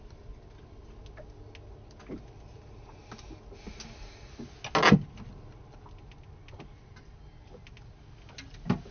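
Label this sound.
handling noise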